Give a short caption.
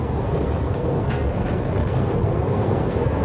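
Escalator machinery running with a steady low rumble, with scattered light clicks and taps from the moving steps and footsteps.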